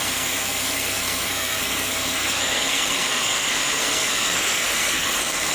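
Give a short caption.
Band sawmill machinery running with a loud, steady mechanical noise.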